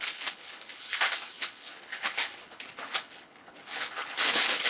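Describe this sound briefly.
Plastic bubble wrap crinkling and crackling as a beer bottle is unwrapped by hand.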